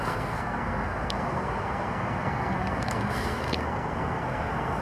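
Steady road rumble and engine hum heard inside a moving car, with a faint click or two. The sound cuts out abruptly for a moment near the end.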